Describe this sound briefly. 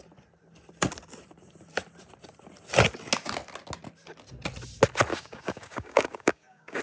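Plastic blister packs and card toy packaging being handled and torn open: irregular crinkling and tearing, with sharp knocks as the pieces are moved about.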